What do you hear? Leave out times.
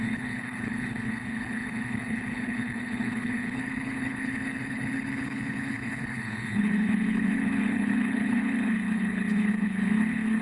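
Quadcopter's electric motors and propellers whining steadily. The pitch steps up and down as the throttle changes.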